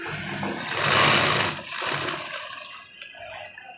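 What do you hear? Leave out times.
Black sewing machine stitching a denim jeans seam in short runs.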